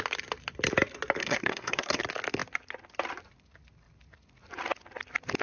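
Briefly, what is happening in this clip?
Car tyre rolling slowly over a row of empty aluminium drink cans, crushing them in bursts of crackling and crumpling metal with quieter pauses between.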